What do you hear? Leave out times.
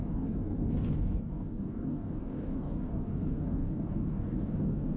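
A car driving: a steady low rumble of engine and road noise.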